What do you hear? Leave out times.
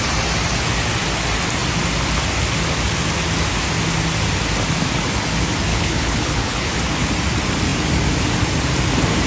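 Heavy rain pouring steadily onto a yard, trees and ground.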